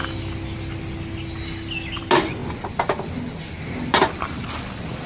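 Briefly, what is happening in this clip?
Small metal paint tins knocking against the bare steel floor of an amplifier chassis as they are set down.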